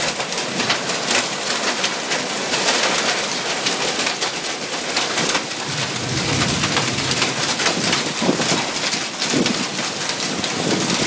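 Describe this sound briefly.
Hail and heavy rain drumming on a tin roof overhead: a dense, steady clatter of countless small impacts.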